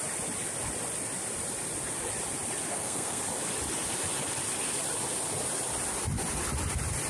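Steady rush of water pouring over the concrete spillway of an overflowing village tank. A few low thumps come in from about six seconds in.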